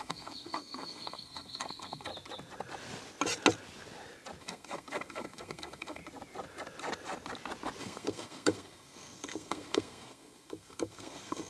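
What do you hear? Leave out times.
Riverside evening ambience: rapid, rhythmic clicking with a few short bird calls.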